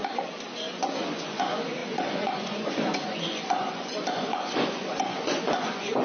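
Large butcher's knife chopping goat meat and rib bone on a wooden log chopping block: a run of sharp knocks, about two a second at an uneven pace, over a steady background noise.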